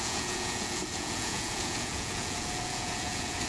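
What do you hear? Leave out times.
John Deere CH330 sugarcane harvester, with its 6.8-litre six-cylinder diesel, running while it cuts and chops cane, together with the John Deere 5310 tractor hauling the cane trailer alongside: a steady, loud mix of diesel engines and machinery.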